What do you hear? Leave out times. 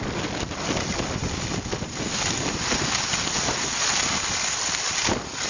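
Wind rushing over the microphone of a camera carried by a skier moving downhill, with the hiss and scrape of skis on packed snow. The noise is steady and dips briefly a couple of times.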